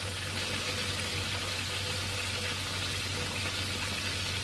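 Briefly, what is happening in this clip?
Whole tilapia frying in hot oil in a pan, the oil sizzling steadily.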